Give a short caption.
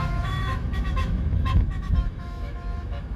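Indonesian bus's multi-tone 'telolet' basuri horn playing a tune of stepped notes over and over, over the low rumble of road traffic.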